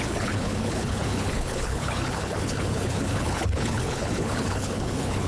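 Wind buffeting the microphone and water slapping along a drifting fishing boat's hull, with a low steady hum under it. One brief knock about three and a half seconds in.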